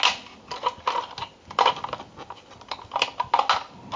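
Hard plastic parts of a clip-on bidet attachment clicking and clacking as they are handled and pressed together: irregular sharp clicks, loudest about a quarter second in and near two seconds.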